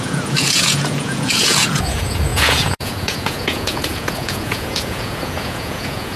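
Plastic trowel scraping across wet mud plaster in four slow strokes, then a run of short sharp clicks, then faint outdoor background.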